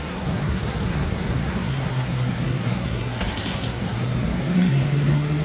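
An engine running with a steady low drone, its pitch wandering slightly and growing louder near the end, over the rushing noise of wind and surf.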